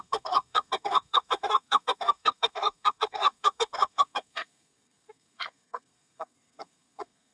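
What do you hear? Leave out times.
Partridge calling.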